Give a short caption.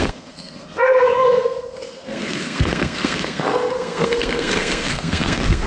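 Hunting hounds bawling on a bear track.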